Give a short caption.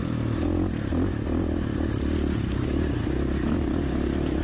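2019 KTM 450 XC dirt bike's single-cylinder four-stroke engine running continuously under varying throttle as the bike is ridden over rocky trail, heard from the rider's helmet.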